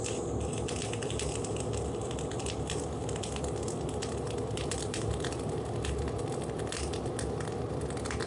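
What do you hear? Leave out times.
Gas-shielded flux-core arc welding with Bohler Diamondspark 52 RC wire under 75/25 shielding gas at 22.5 volts and 360 wire feed speed: a steady crackling arc with frequent sharp pops, laying a root pass.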